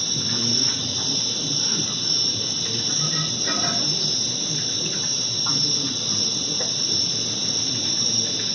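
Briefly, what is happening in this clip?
Steady chorus of night-singing insects: a continuous high-pitched trill at two pitches, unbroken and even in level.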